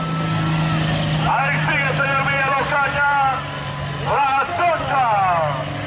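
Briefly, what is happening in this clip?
Off-road 4x4 truck engine revving hard and labouring, its pitch rising and falling, as the truck churns through deep mud.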